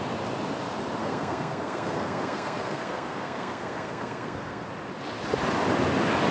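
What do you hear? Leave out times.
Ocean surf.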